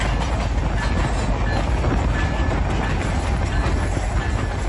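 Canadian National diesel-electric locomotives, an SD40-2W and an SD70M-2, running past with a steady low rumble of engines and wheels on the rails and faint scattered clicks.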